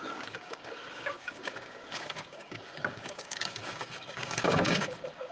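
Californian rabbit kits shuffling and scrabbling on fur-and-litter bedding in a wooden nest box: scattered small rustles and clicks, with one loud scuffling bump about three-quarters of the way through.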